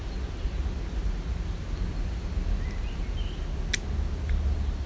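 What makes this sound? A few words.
clicks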